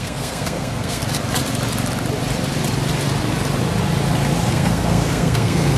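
A steady low motor hum that grows slowly louder, with a few faint clicks and rustles over it.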